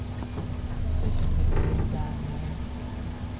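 Insect chirping in an even, fast rhythm of about three chirps a second, over a steady low hum. About one and a half seconds in there is a louder, low rustling thump.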